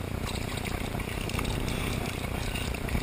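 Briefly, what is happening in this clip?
Water splashing and lapping around a sea kayak as it is paddled.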